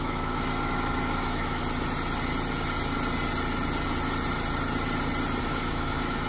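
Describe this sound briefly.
Small airbrush compressor running with a steady hum, while a gravity-feed airbrush sprays paint in hisses that start and stop several times.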